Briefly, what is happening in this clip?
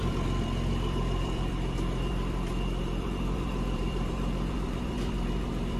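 A John Deere farm tractor's diesel engine running steadily.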